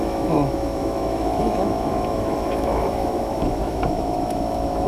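A fishing reel's drag giving line to a hooked fish in a few short whines that fall in pitch, over a steady hum.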